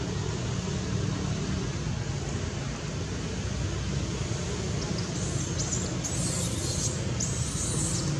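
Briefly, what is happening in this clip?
Steady outdoor background noise, heaviest in the low end.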